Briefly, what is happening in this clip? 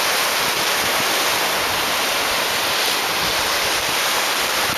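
Ocean surf washing over rocks, a steady rush of water with wind on the microphone.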